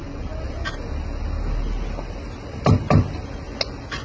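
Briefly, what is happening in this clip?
Scattered light clicks and taps.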